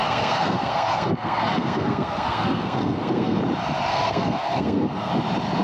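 Jet engines of a Boeing 757-200 running at low taxi power as the airliner rolls along the airfield: a steady, noisy engine sound with no sudden changes.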